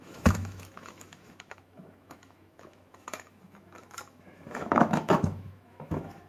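Folded aluminium KBOOM 3110 camera tripod being handled and laid down: a sharp knock about half a second in, scattered light clicks of its legs and plastic fittings, and a burst of clattering about five seconds in.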